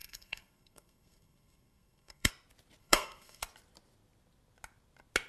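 Handheld desktop stapler stapling folded paper: a series of sharp clacks, about seven, starting about two and a half seconds in, after a little quiet paper handling.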